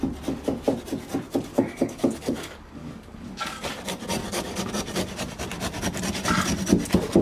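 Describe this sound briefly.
Irwin handsaw cutting back and forth down the gap of an oak frame joint, easing the joint so the gap is even and it can be tapped tight.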